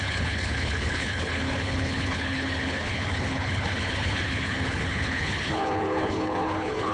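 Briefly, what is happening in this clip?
Amtrak passenger train cars rolling past close by: a loud, steady rumble and rattle of wheels on rail.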